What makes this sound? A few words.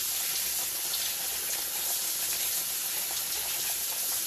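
water tap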